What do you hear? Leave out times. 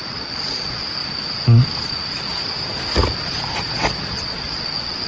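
Crickets trilling steadily at a high pitch.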